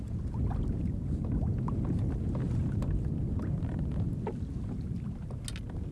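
Wind buffeting the microphone in a steady low rumble over a small craft on open water, with a few scattered light clicks.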